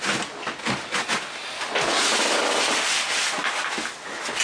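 Hands being wiped with a wet baby wipe: light rustles and clicks, then a steady rubbing sound for about a second and a half near the middle.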